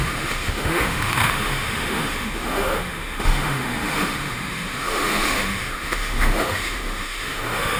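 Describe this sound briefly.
Two-stroke twin engine of a 1993 Kawasaki 750SX stand-up jet ski, bored to 770cc with an R&D exhaust, revving up and down over and over, with rushing water spray and wind.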